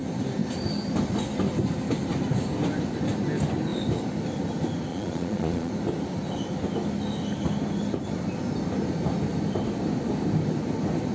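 Passenger train running through a station, heard from inside a moving coach: a steady rumble of wheels on the rails with scattered clicks over the track and a faint wavering wheel squeal in the middle.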